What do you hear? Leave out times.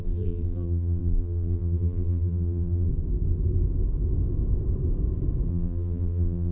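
Steady low rumble of a car driving along a road, its engine and tyre noise heard from inside the cabin.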